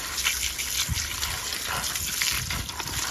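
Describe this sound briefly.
Tap water running and splashing onto loquats in a plastic colander while a hand rubs the fruit clean.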